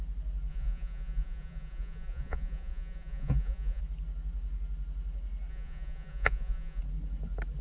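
Small outboard motor idling steadily with a fast, even low throb. A few sharp clicks or knocks stand out now and then.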